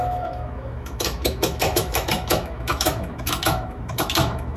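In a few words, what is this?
press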